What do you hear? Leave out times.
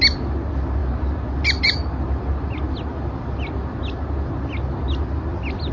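Partridge chicks peeping.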